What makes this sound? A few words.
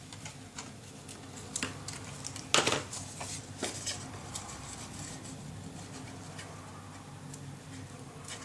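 ink blending tool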